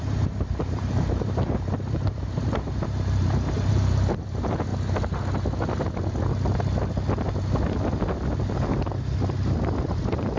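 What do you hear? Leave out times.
Engine of a WWII German military motorcycle with sidecar running steadily at road speed, with wind on the microphone.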